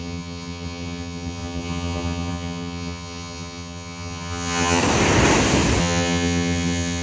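Small ocean waves breaking and washing up a sandy beach in a steady surf wash. One louder wave surges in about four seconds in and fades away.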